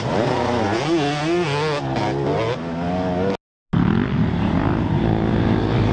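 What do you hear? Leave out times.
Dirt bike engines revving hard, their pitch rising and falling again and again with throttle and gear changes.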